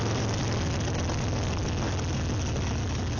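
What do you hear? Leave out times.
Harley-Davidson Sportster Seventy-Two's air-cooled 1200 cc V-twin running loud through its pipes while being ridden.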